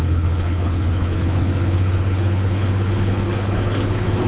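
Snow pusher truck's engine running steadily while driving, a low drone heard from inside the cab.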